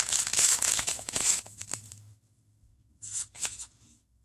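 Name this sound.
foil wrapper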